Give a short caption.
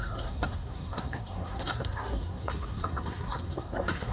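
Soft, faint chirps and clucks of several northern bobwhite quail while they feed, with small scattered clicks.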